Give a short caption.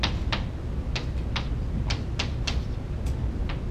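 Chalk writing on a chalkboard.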